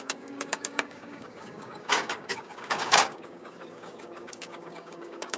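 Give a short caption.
Machete striking bamboo in a string of sharp knocks.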